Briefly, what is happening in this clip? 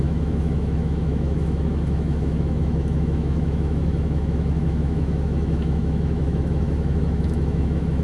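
2011 Orion VII bus's Cummins ISL9 diesel engine running with a steady low drone, heard from inside the bus.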